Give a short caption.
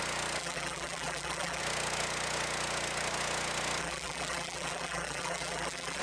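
Loncin G420 single-cylinder petrol engine driving a high-pressure washer pump, running steadily at constant speed.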